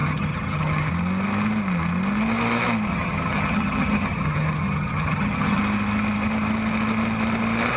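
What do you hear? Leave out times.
Sport quad (ATV) engine running under throttle while ridden through sand dunes, heard close up. Its pitch holds steady for stretches and rises and falls as the throttle is worked.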